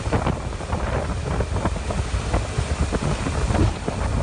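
Wind buffeting the microphone on a moving motorboat, over the boat's running engine and the churning water of its wake.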